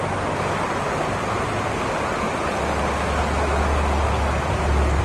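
Shallow river running over a rocky riffle, a steady rush of water, with a low hum joining about halfway through.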